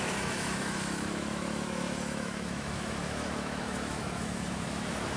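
Diesel engine of a minibus driving past, a steady low drone with road noise.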